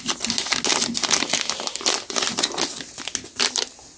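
Small clear zip-lock plastic bag of game tokens crinkling as it is handled, a dense run of crackles that dies away near the end.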